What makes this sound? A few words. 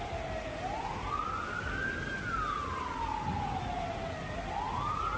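siren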